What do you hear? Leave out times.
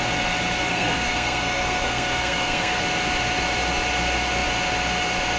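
TIG welding arc on stainless steel at about 73 amps, running steadily: an even hiss with a thin high whine.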